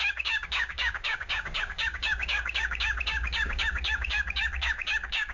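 A cockatiel chirping in a fast, even string of short calls, about five a second.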